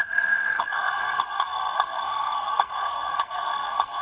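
Tinny, thin-sounding instrumental rap beat with no bass, likely played back through a small speaker. A regular click comes about every 0.6 seconds over a steady hiss.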